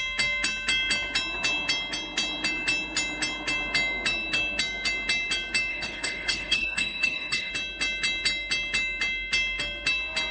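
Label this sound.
crossing bell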